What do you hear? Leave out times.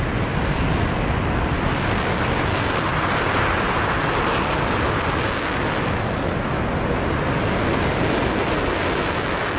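RS-25 liquid-hydrogen/liquid-oxygen rocket engine firing in a static hot-fire test: a continuous, steady rumble and hiss.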